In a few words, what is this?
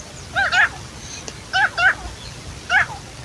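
francolin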